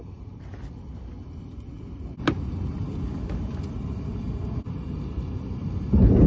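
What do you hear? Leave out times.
Steady low rumble of a vehicle driving on the road, with scattered clicks and knocks.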